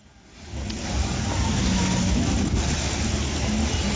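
Steady low rumble of outdoor background noise, wind on the microphone and distant street traffic, fading in from near silence within the first second.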